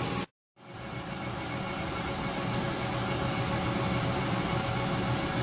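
1973 Harrison metal lathe running with its chuck spinning: a loud, steady machine whir with a few steady tones through it. The sound cuts out for a moment just after the start, then returns and holds steady.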